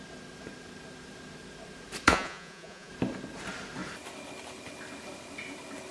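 Two knocks on a wooden cutting board: a sharp one, the loudest sound, a little over one and a half seconds in, and a fainter one about a second later, as a spatula sets a slice of fried toast down on the board.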